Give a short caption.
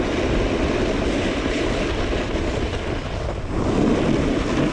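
A snowboard sliding over hard-packed groomed snow at speed: a loud, steady scraping rush mixed with wind on the camera microphone. It eases off briefly a few times.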